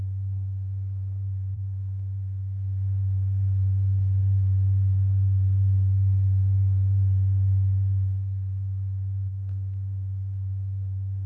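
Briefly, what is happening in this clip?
A steady low pure tone, the kind of sine tone fed to a vibrating membrane in a cymatics experiment.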